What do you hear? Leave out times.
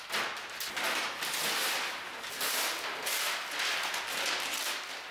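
White paper wrapping being ripped and crumpled off a large framed print.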